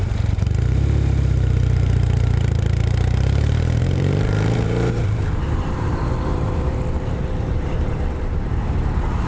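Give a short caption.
Classic British parallel-twin motorcycle engine, heard from the bike itself while it is ridden, over wind and road noise.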